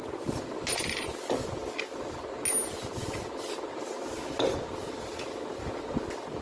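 About five sharp metallic clicks and knocks of small hard objects, a couple with a brief high ring, the loudest about two-thirds of the way in, over a steady low hum.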